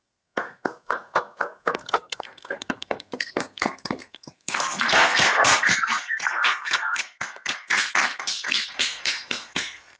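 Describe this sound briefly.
Applause from a few people clapping over a video call.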